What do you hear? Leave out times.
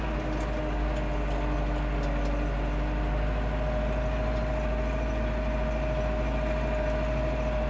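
Landini Blizzard 65's Perkins four-cylinder diesel running steadily under load, pulling a fixed-tine harrow, heard from inside the cab.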